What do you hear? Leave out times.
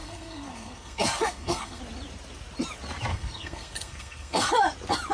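A person coughing.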